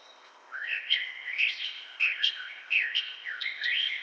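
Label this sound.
bird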